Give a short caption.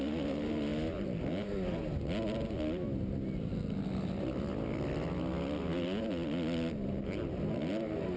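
Motocross bike engine heard from on board, revving hard, its pitch climbing and dropping over and over as the throttle opens and closes and the rider shifts through the gears.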